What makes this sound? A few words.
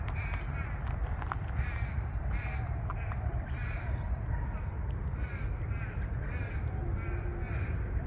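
bird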